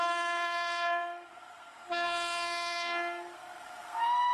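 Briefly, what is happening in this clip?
An Indian Railways electric locomotive sounds a horn blast.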